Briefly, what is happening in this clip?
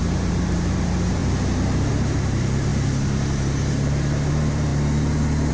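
Kawasaki KVF 750 Brute Force quad's V-twin engine running under way on a muddy track.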